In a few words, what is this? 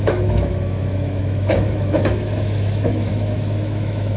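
excavator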